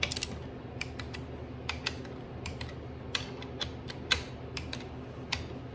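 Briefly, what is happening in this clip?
Ratcheting torque wrench clicking in short runs with pauses between, as valve body bolts on a Mopar 904 automatic transmission are run down to 50 inch-pounds.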